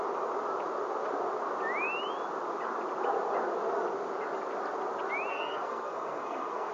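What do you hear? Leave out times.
Steady buzzing outdoor noise.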